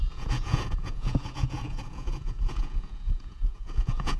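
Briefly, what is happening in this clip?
Wind buffeting and irregular knocks and thumps on a camera mounted on a tuba, as the player moves quickly across the field.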